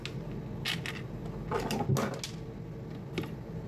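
A screwdriver and hands working on the white plastic housing of an air-conditioner condensate pump as its single cover screw is put in: a few separate plastic clicks and knocks, the loudest about two seconds in.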